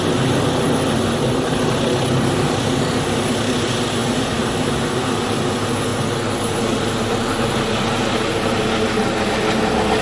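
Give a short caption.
Airbus H145 five-blade rescue helicopter climbing away overhead after takeoff, its rotor and twin turboshaft engines making a dense, steady sound.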